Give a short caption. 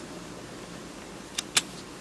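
Hands handling a Sony DT 50mm f/1.8 SAM plastic camera lens.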